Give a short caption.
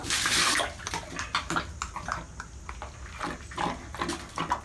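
Great Dane lapping and slurping thin ragi malt porridge from a steel bowl: a fast, irregular run of short wet laps.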